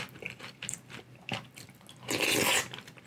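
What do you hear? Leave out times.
Close-miked eating of spicy instant ramen.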